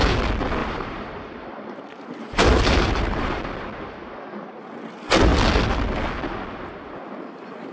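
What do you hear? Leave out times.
Wheeled saluting cannons firing blank gunpowder charges one after another.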